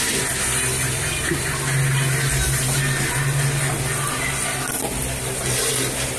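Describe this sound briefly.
Halved small green fruit being sprinkled with seasoning.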